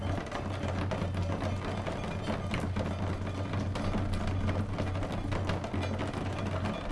Rain as leaded falling petals (or an ancient shamanic sardinian ritual))
Province of Carbonia-Iglesias, Italy